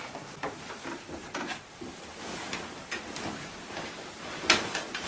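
Footsteps and small knocks of a person getting up and walking across a room, with one sharper click a little before the end.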